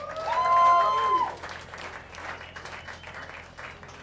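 Small audience applauding, with a voice cheering loudly over the first second or so.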